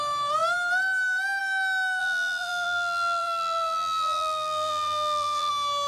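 Fire engine siren wailing: its pitch rises about half a second in, then slides slowly and steadily down.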